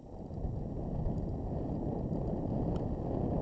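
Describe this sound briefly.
Wind buffeting the microphone and the rumble and rattle of a camera carried at speed down a rough dirt trail.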